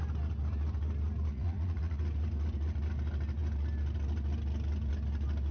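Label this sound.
car engine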